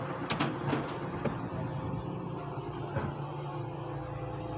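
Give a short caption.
Tracked hydraulic excavator's diesel engine running steadily under load as it swings and dumps soil.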